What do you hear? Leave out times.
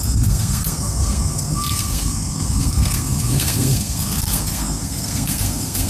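Dry bamboo stems and leaves rustling and cracking as someone pushes and works by hand into a bamboo thicket.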